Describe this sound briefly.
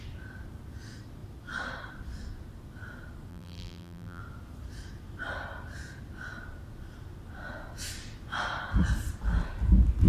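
A dancer's breathing, short audible breaths against a quiet room.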